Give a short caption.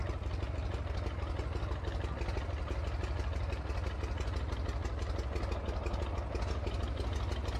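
Harley-Davidson Shovelhead V-twin engine, in its break-in period, running steadily with a deep, low exhaust beat.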